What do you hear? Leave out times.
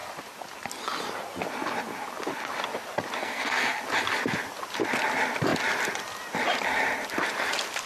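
Footsteps and scattered clicks and rustles on a dry dirt walking track through heath.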